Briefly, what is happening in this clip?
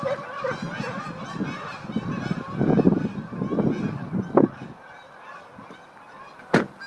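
A flock of Canada geese honking.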